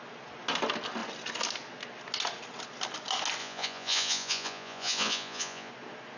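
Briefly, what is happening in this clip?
Irregular clicks, taps and knocks as a drinking glass and a microwave oven's power cord are handled on a workbench.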